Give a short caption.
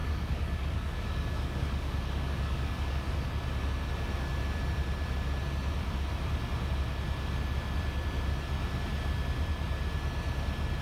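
Tour helicopter in flight, heard from inside the cabin: a loud, steady low drone of rotor and engine, with a thin steady whine on top.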